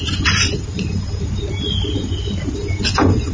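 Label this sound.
cable handling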